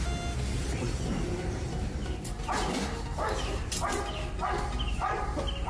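A dog barking repeatedly, about one and a half barks a second, starting about three seconds in.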